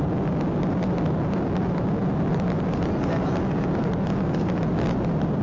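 Steady engine, road and wind noise inside a Dodge Charger patrol car driving at high speed.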